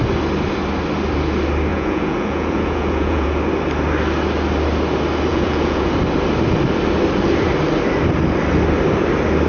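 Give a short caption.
WDM-3A diesel-electric locomotive's engine running with a pulsing low drone as it hauls the train slowly into the station.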